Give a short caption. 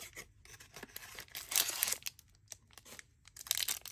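Packaging on a 2022 Topps Triple Threads hobby box being torn and crinkled open, in a series of short irregular rips and rustles.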